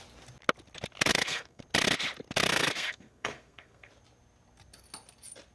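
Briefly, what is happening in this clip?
Small steel Allen bolts being handled on a workbench.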